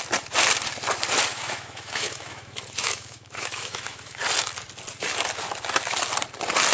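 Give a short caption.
Footsteps crunching through dry fallen leaves, a crackling crunch with each step at a steady walking pace.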